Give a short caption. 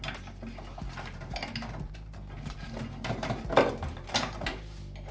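Clicks, taps and light rattles of a cable connector being plugged onto the circuit board inside an opened Allen-Bradley PanelView 1200's metal chassis.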